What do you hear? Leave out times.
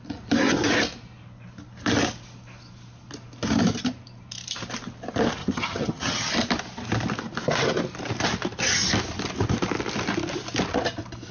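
A cardboard Hot Wheels case being opened and the carded die-cast cars taken out: cardboard and tape tearing, and the plastic blister packs clattering against each other in irregular bursts.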